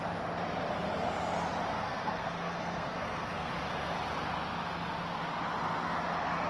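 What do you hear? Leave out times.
Road traffic at an intersection: a steady low hum throughout.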